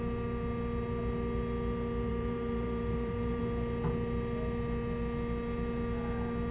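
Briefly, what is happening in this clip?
Ferry New Koshiki's engines and shipboard machinery running steadily as it moves off the quay.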